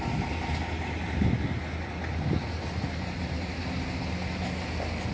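Motor vehicle engine running, a steady low hum.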